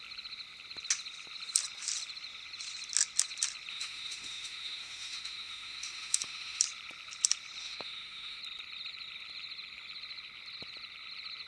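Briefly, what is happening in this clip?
Steady night-time chorus of calling frogs, a fast, even trill.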